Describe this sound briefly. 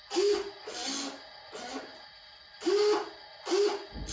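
Remote-controlled toy excavator's electric motors whirring in about seven short bursts as its arm and bucket are moved. Each burst rises and falls in pitch.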